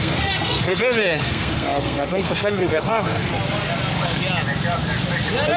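Street-market din: several people talking over a steady low rumble of traffic and vehicle engines.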